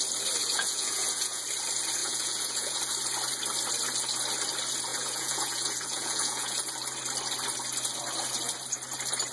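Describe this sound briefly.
Engine coolant pouring and splashing into a bucket as the water pump is pulled off a Dodge Ram's 4.7 L V8 with the cooling system undrained.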